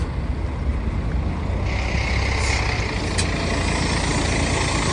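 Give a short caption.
Mercedes-Benz Citaro city bus running, a steady low rumble that slowly grows louder.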